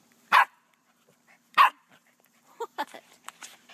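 Puppy barking twice, two short sharp barks about a second and a quarter apart.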